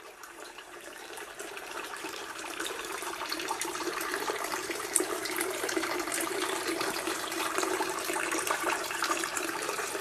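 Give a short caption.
Water from a brick wall fountain falling and splashing steadily into its basin.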